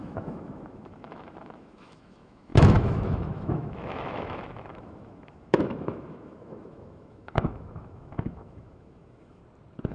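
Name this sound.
fireworks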